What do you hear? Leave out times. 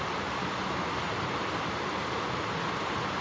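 Steady rushing of water spilling over a small stone weir into a stream, an even unbroken noise with no separate events.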